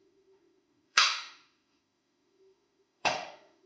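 Two sharp clacks of hard 3D-printed plastic skull pieces knocking together as they are fitted onto the model, about two seconds apart, each ringing off briefly.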